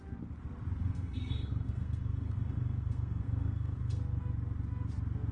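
Motorcycle engine running under way with road noise, heard from the bike itself, getting louder about half a second in and then holding steady. A short high beep sounds about a second in.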